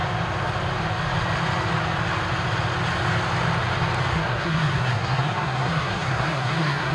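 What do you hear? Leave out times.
Claas Jaguar forage harvester chopping maize and blowing it into a trailer, its engine and chopping gear running steadily, with the engines of the tractors alongside.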